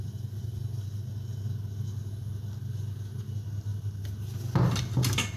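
A steady low hum, with a sharp knock about four and a half seconds in and a lighter one just after, as a copper pipe is pushed home into a plastic push-fit elbow.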